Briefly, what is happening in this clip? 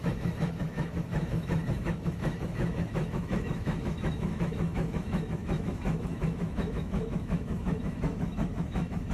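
Case steam traction engine working under load as it pulls a gang of plows, its exhaust chuffing in a fast, even beat.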